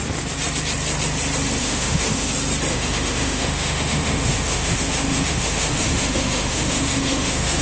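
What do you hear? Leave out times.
Tarantula 1/2" high-pressure jetting nozzle spraying water inside a clear plastic tube: a steady, loud hiss of spray over a steady low hum.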